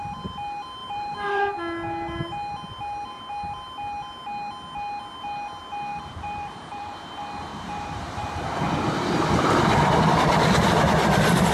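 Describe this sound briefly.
Level crossing warning alarm sounding in steady pulses.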